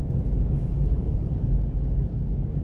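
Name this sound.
car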